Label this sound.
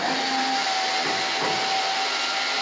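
power tool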